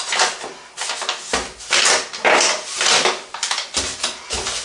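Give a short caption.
Paper flour bags rustling and crinkling in irregular bursts as they are handled and flour is shaken out into a stainless steel mixing bowl.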